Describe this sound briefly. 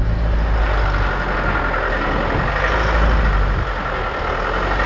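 Ford Ranger ute driving along a dirt bush track, picked up by a camera mounted on the outside of the vehicle: a steady low rumble of engine, tyres on gravel and wind.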